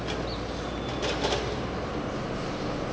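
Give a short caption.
Steady rumble of vehicles running.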